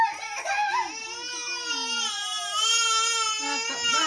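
Jack-Jack toy doll playing a recorded baby cry: one long wavering wail, with a second cry overlapping it.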